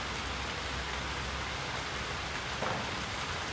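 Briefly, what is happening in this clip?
Steady rain falling, an even hiss of many drops that keeps on without a break.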